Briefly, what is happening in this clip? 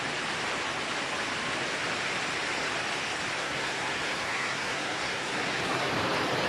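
Heavy hail and rain falling on a street and cars.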